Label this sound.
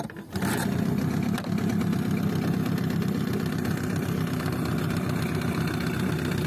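outboard motor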